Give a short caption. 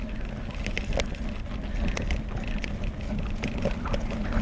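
Tyres rolling over a rough dirt track on a fast downhill ride, with constant rattling and knocking from the camera mount and wind buffeting the microphone.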